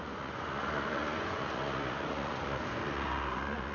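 Street traffic: the steady rush of a passing motor vehicle on the road, swelling about a second in and holding, with a low rumble underneath.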